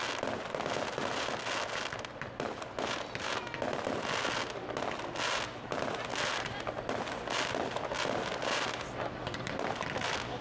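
Aerial firework shells bursting in quick succession: a steady barrage of sharp bangs, often several close together.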